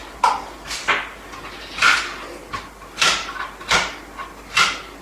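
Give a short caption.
Kitchen knife knocking on a thin plastic chopping board as strawberries are sliced.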